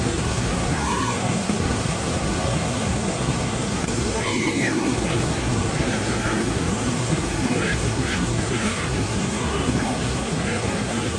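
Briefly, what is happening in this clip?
A loud, steady rushing noise runs throughout.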